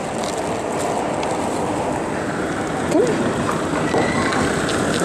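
Steady street background noise, with two short pitched calls about three and four seconds in.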